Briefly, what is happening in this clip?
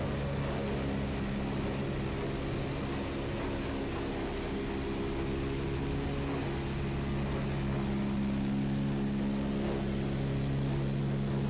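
PE/PP film washing line machinery running: a loud, steady hum of motors holding several low tones, over a hiss of noise.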